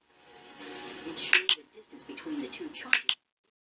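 Two quick double clicks, the pairs about a second and a half apart, over a faint low murmur.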